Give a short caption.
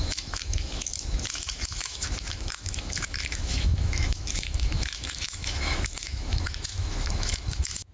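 Plastic chocolate-bar wrapper and its inner foil crinkling and crackling as they are peeled open and unfolded from a Cadbury Dairy Milk bar, in many quick crackles.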